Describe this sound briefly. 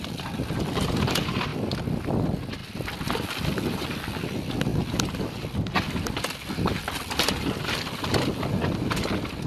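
Mountain bike riding over rocky dirt singletrack: wind buffets the on-bike camera microphone over tyre noise on dirt and rock, with frequent sharp clicks and knocks as the bike rattles over the rocks.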